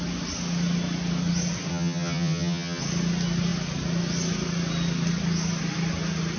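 Steady low engine-like hum of a distant motor, with a short high chirp repeating about once a second over it.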